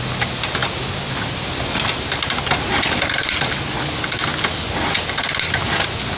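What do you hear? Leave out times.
Kick-starting a 1985 Honda XL600R's single-cylinder engine: short clusters of metallic clicks and clatter from the kick-start lever and gears.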